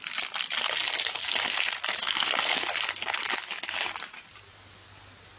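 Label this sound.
card packet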